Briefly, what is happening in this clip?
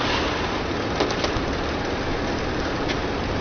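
Steady outdoor background noise, with a few light clicks as the plastic parts and sample cup of a near-infrared feed analyser are handled and set down.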